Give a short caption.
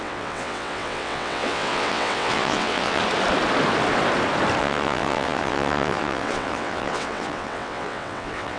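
Small waves washing gently over a rock shelf at the water's edge.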